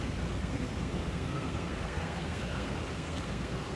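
Steady background hiss with faint distant voices.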